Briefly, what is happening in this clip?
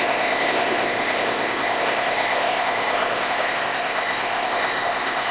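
Radio-controlled Hurricane 550 helicopter heard from its own onboard camera in flight: motor and rotor running at a steady pitch, a constant whine over a rushing noise.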